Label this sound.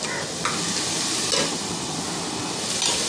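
frying food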